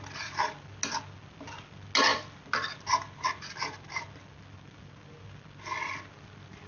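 Mostly near silence, with a handful of faint, short scrapes and taps of a spatula stirring thick gravy in a non-stick pan; the loudest comes about one and a half seconds in.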